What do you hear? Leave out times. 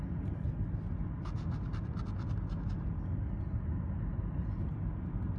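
Steady road and engine rumble inside a moving car, with repeated short bouts of scratching as the coating is rubbed off a scratch-off lottery ticket.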